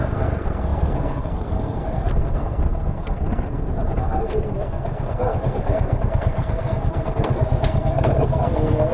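Royal Enfield Hunter 350's single-cylinder engine dropping in pitch as the bike slows to a stop, then idling with a steady low thump.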